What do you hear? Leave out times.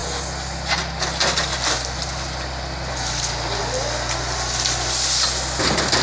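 Grapple truck's diesel engine running steadily as its hydraulic grapple works.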